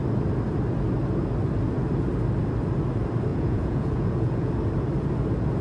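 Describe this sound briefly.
Steady cabin noise of an Airbus A220-300 in flight, heard from a window seat by the wing: the deep, even rush of its Pratt & Whitney PW1500G geared turbofans and the airflow over the fuselage.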